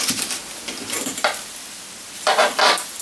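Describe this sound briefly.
Small metal fly-tying tools being handled on the bench, with a few soft rattles and scrapes.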